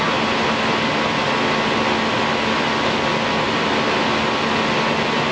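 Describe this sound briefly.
Steady cockpit noise on an Airbus A320-200 flight deck: an even hiss with a constant low hum.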